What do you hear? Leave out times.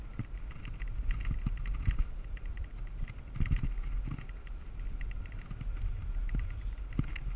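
Bicycle riding on a paved road, heard from a camera carried on the ride: steady wind rumble on the microphone with frequent light clicks and rattles of the bike over the road surface.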